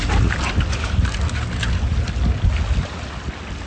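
Wind rumbling unevenly on the microphone, over small lake waves lapping on a pebble shore.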